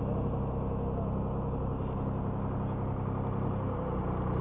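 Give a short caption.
A vehicle engine running steadily.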